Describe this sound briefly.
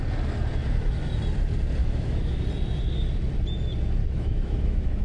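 Motorbike running steadily at riding speed along a city street, its engine rumble mixed with the noise of surrounding scooter traffic.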